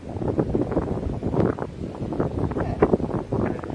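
Wind buffeting the microphone in irregular gusts, mixed with uneven scuffing noises.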